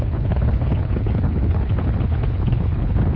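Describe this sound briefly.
Heavy wind buffeting on the microphone of a moving BMW K1600GTL motorcycle, with the bike's inline-six engine faintly underneath.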